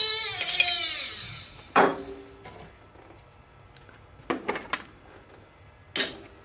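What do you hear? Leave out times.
Hydraulic shop press pushing a new wheel bearing into a front steering knuckle: scattered metallic clicks and knocks.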